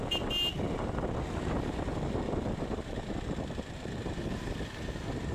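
Wind buffeting a cheap earphone microphone on a moving motorcycle, a dense rumble throughout. About half a second in, a vehicle horn gives two short toots.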